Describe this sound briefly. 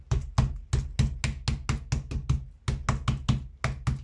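Wooden meat mallet pounding a chicken breast flat on a plastic cutting board.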